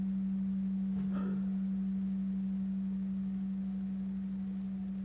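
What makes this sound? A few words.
singing bowl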